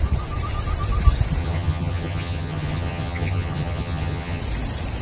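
Riverbank ambience: a steady high insect drone over a low rumble of wind and moving water. About a third of half a second in, a bird gives a quick trill of about eight short notes, and a small bump follows about a second in.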